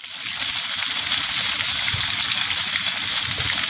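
Pieces of fish frying in hot oil in a skillet, sizzling steadily, with a fork moving them around in the pan and a few soft knocks.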